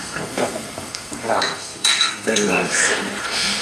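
Ceramic teacups, saucer and teaspoon clinking on a table in a few light knocks. The sharpest clink comes about two seconds in and rings briefly.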